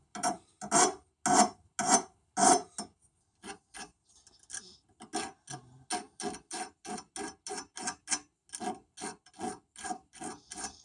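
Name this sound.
metal file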